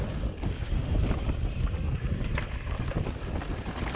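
Wind rushing over the camera microphone and a mountain bike's tyres rolling on a dirt trail, with scattered rattles and knocks as the bike runs over bumps.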